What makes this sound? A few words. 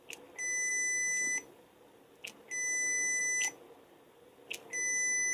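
multimeter buzzer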